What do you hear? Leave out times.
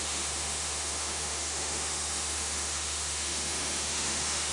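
Pressure washer spraying water onto a motorcycle: a steady, loud spray hiss.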